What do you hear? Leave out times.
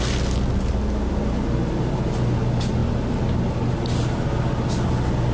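Passenger boat's engine running steadily as a low hum inside the cabin, with a few brief rustles over it.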